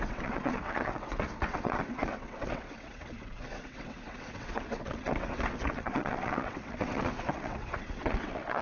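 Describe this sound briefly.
Banshee Scream downhill mountain bike descending a rough, washed-out forest trail: continuous clatter and rattle of the bike over roots and stones, with the tyres crunching on the dirt and frequent sharper knocks from hard hits.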